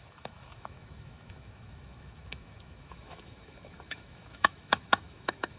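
Knife blade clicking and tapping against a small steel bowl while cutting cooked chicken: a quick run of sharp metallic clicks starting about four seconds in.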